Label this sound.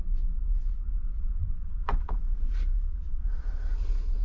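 jewelry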